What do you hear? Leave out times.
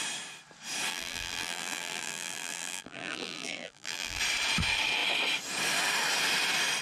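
Breath blown hard through a drinking straw to chase watered-down coffee paint across paper.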